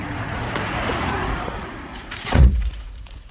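A 2010 Toyota Camry's electric power-window motor whirring steadily for a couple of seconds and fading out. Just under two and a half seconds in comes one loud thunk.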